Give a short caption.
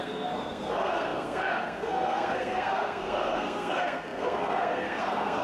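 A large crowd shouting, many voices at once without a break.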